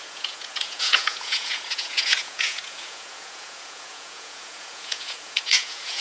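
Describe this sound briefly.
A sheet of origami paper being folded and creased by hand.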